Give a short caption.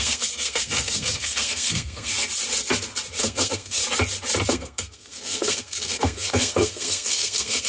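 Green scrubbing sponge scrubbed hard back and forth over the grimy floor of a Maytag Bravos MCT washer's wash basket and into the crevices around its centre hub, in quick repeated strokes.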